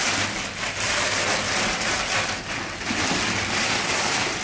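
Clear plastic packaging crinkling and rustling in repeated surges as it is handled and pulled open, loudest about three and a half seconds in.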